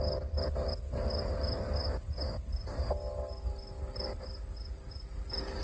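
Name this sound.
cricket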